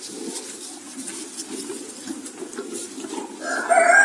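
Cows feeding from a trough, a soft crackly rustling and crunching of dry chopped stalks. Near the end a louder, high-pitched, drawn-out whine starts up and holds steady.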